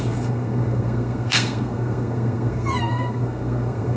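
A sharp click about one and a half seconds in, then a short high-pitched cry that dips slightly and levels off near the end, over a steady low hum.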